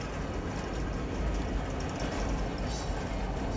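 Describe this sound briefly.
Freight cars of a manifest train rolling past at close range: a steady rumble with wheel clatter over the rails and a few brief high-pitched wheel squeals.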